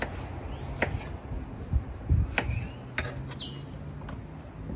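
Kitchen knife chopping through potato onto a cutting board: several sharp chops, irregularly spaced about a second apart.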